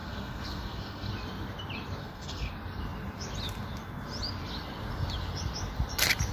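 Small birds chirping in short, quick calls over steady low background noise, with a brief rustle near the end.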